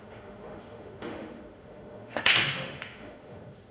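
Break shot at English eight-ball pool: a single sharp crack about two and a half seconds in as the cue ball smashes into the rack, then a short fading clatter of balls scattering and knocking off the cushions.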